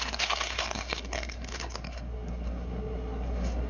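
Foil wrapper of a Pokémon trading-card booster pack crinkling and tearing as it is opened, dense for about the first two seconds, then quieter. A steady low hum runs underneath.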